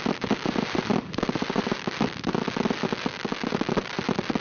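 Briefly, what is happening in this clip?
Daytime colored-smoke fireworks batteries firing in rapid succession: dense, continuous crackling of many shots.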